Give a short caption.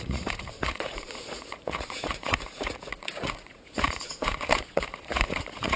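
Bicycle rattling over loose stones and gravel on a rough downhill trail, tyres crunching, in a dense, irregular run of clicks and knocks, with wind rumbling on the microphone.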